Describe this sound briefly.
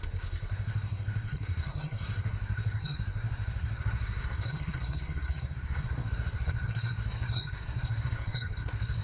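Off-road side-by-side UTV engine running steadily at low trail speed: a close, even, low pulsing rumble with a faint steady whine above it.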